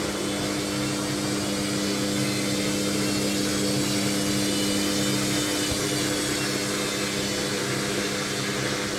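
Logik front-loading washing machine on an intermediate spin: the drum spinning with a steady whir over a low mechanical hum.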